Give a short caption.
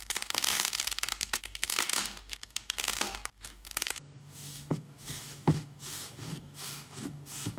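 Hands squeezing, stretching and poking soft fluffy slime, making dense crackling and many sharp sticky pops.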